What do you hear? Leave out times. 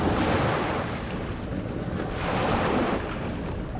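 Sea waves surging and washing in.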